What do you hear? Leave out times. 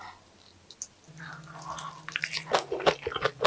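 Close-miked mouth sounds of a person chewing a mouthful of spicy pork gopchang.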